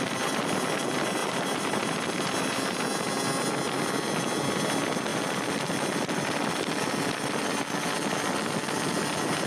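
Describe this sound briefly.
Honda Urban Express moped engine running flat out under heavy wind noise.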